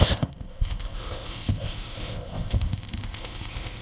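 Airsoft rifle firing on full auto, a rapid burst of about a dozen shots a second that stops about half a second in. After it come only faint scattered clicks.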